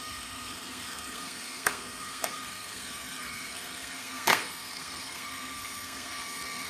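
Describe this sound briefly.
Seesii 21-volt cordless caulking gun's electric motor running steadily with a whine as it drives caulk out of the tube.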